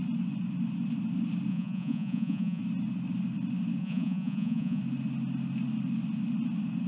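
Steady low rumble with a faint thin high tone held above it, unchanging throughout: background ambience picked up by an outdoor camera microphone at night.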